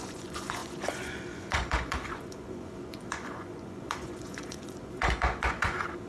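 Metal spoon knocking and scraping against a plastic mixing bowl while stirring tuna salad: a few knocks about two seconds in, then a quick run of knocks in the last two seconds.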